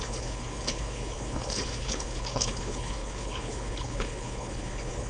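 Aquarium siphon, an open tube, drawing water and red slime cyanobacteria out of a fish tank into a bucket: faint irregular splashes and drips as the water falls into the bucket, over a steady low hum.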